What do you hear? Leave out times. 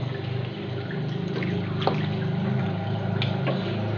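Chicken pieces being stirred and turned in a steel wok of spiced cooking liquid with a metal ladle: wet sloshing of liquid and meat.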